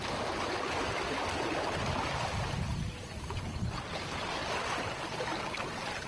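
Water rushing and splashing, a steady dense wash that fades out near the end.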